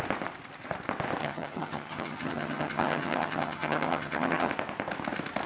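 Paintball markers firing fast strings of shots, many a second, several guns overlapping.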